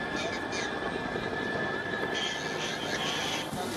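A steady vehicle engine and road noise, with the mixed voices of a crowd of people underneath and a brief rise of hiss in the middle.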